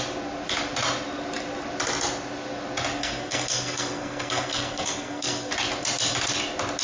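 Typing on a computer keyboard: quick, irregular runs of keystroke clicks, over a faint steady hum.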